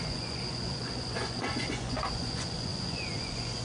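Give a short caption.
Cricket trilling steadily at a high pitch, with a few short breaks. A few sharp knocks and taps sound over it.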